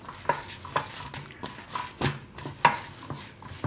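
Hands kneading soft, oiled dough in a stainless steel bowl: a series of short, irregular slaps as the dough is pressed and turned against the bowl.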